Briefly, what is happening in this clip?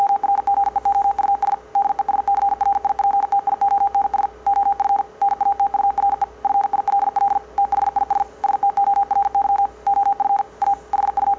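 Morse code sent at 50 words per minute as a pure sine-wave audio tone, played through a speaker: one steady pitch keyed in very fast dots and dashes, with short breaks between words.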